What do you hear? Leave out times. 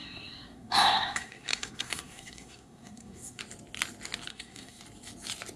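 A sheet of coloured origami paper being handled, folded and creased by hand: faint rustling and crinkling with many small crackles as the folds are pressed and adjusted.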